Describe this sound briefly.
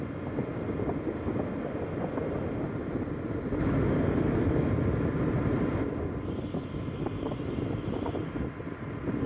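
Loud, steady rush of wind and sea noise on a ship's deck, buffeting the microphone with a low rumble underneath.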